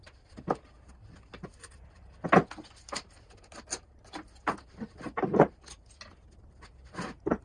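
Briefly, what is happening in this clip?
Wooden workpieces and tools handled on a plywood workbench: a scattered series of knocks and clunks.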